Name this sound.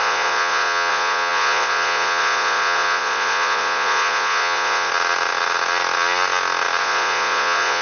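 model aircraft engine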